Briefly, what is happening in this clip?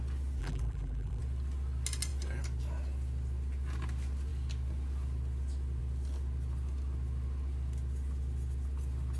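Scattered clicks and light knocks of a pistol crossbow's plastic and metal parts being handled while a bolt on the limb mount is loosened. Under them runs a steady low electrical hum with a faint, even pulse.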